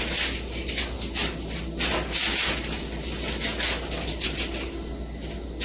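Irregular soft brushing and rubbing strokes of hands working bread dough against a floured surface, loudest about two seconds in, over a faint low hum.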